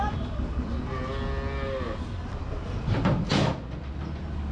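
A cow mooing once, a call of about a second whose pitch dips at the end, over a steady low rumble. A brief noisy burst comes about three seconds in.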